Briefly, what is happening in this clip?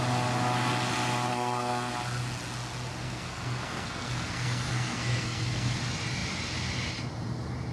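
Cessna 208B Grand Caravan EX's single PT6A turboprop engine and propeller during a takeoff run.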